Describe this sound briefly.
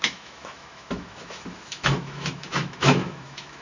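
A small hinged sheet-metal cabinet door, with a wire basket inside, being handled and pushed shut: scraping, rattling and a series of sharp metal knocks.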